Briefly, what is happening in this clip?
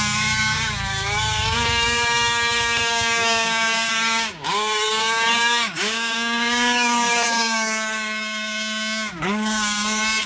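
RC speed boat's 40cc two-stroke engine running hard, its pitch climbing and falling over and over as the throttle is opened and chopped, with several sudden short drops.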